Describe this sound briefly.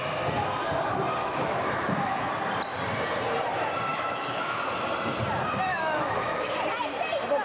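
A basketball bouncing on a hardwood gym floor as it is dribbled, with steady chatter and calling from many spectators throughout.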